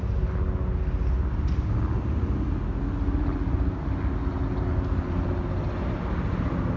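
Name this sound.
pickup truck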